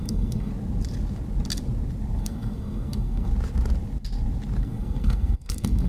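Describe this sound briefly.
Victorinox Compact (1.3405) Swiss Army knife being handled, its metal tools giving irregular clicks and scrapes, over a steady low rumble.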